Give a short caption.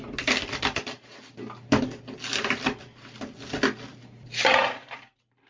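Ice cubes being knocked out of a plastic ice-cube tray and clattering into a plastic container, mixed with a string of clicks and knocks as a mug and packages are set down on the counter. The clatter comes in several short rattling bursts with quieter handling between them.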